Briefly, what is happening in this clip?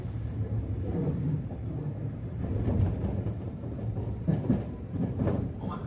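Kyoto Municipal Subway 10 series electric train with armature chopper control, running with a steady rumble and scattered clacks of the wheels over rail joints.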